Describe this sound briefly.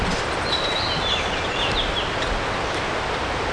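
A steady rush of flowing stream water, with wild songbirds giving short high chirps and whistles a few times over it.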